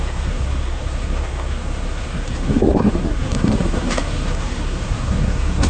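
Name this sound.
car engine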